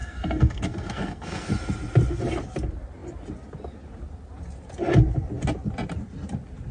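Hands working a cable into the instrument-cluster opening of a BMW X5 dashboard: scattered knocks and clicks against the dash trim, with a stretch of scraping and rustling around the two-second mark and a firmer knock about five seconds in.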